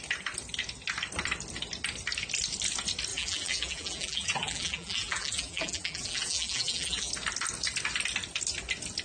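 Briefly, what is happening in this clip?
Corn fritters frying in a pan of hot oil: the oil crackles and pops with a dense, irregular spatter, with a louder pop now and then.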